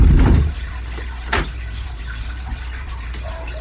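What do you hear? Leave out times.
About half a dozen thuds of feet on the floor from a child dancing, at irregular intervals.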